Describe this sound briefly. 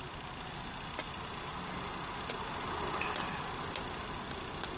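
Sharp, light clicks at irregular intervals, about ten of them, as items are tapped and selected on a handheld scan tool's touchscreen with a pen, over a faint steady hiss.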